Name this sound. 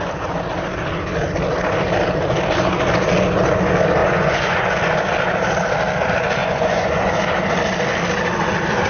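steam train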